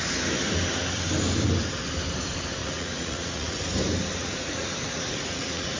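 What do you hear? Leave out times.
Self-serve car wash pressure-washer wand spraying a fiberglass boat: a steady hiss of high-pressure water with a low machine hum beneath, swelling briefly a few times.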